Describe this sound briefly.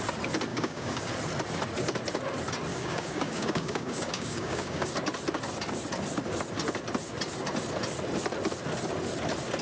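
15-inch gauge miniature steam locomotive running with its train, heard from the leading carriage: a fast, even rhythmic beat over a steady rush of running and rail noise.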